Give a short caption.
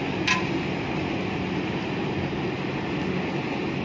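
Electric fan blowing onto a charcoal brazier: a steady rush of air over the fanned, burning coals.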